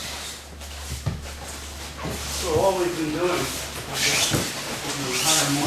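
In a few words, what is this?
breakfall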